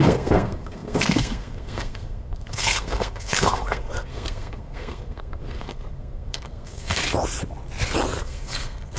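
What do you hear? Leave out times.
Sharp crunches and knocks.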